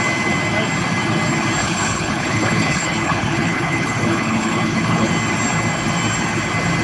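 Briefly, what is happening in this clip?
Helicopter's turbine engine running on the ground: a steady sound with a constant high-pitched whine over it.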